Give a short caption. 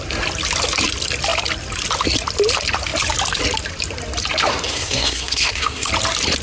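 Water trickling in a small stream.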